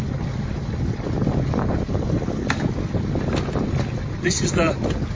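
A steady low rumble of wind buffeting the microphone aboard a boat, with faint clicks and rustles as a hand stirs live crayfish in a plastic tub. There is one sharper click about halfway through.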